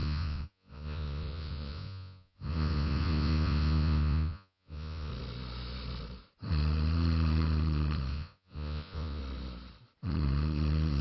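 A man snoring in a steady rhythm. Loud, low two-second snores alternate with quieter breaths, repeating about every three and a half seconds.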